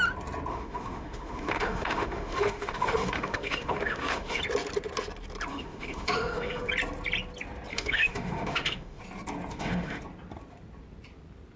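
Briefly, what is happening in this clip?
Budgerigar nestlings stirring on wood shavings inside a wooden nest box: scrabbling, scratching and small clicks, with a few brief faint chirps.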